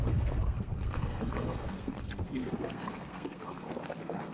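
Kayak paddle strokes: water splashing and dripping off the paddle blade in many small, irregular splashes that fade toward the end. Wind buffets the microphone during the first second.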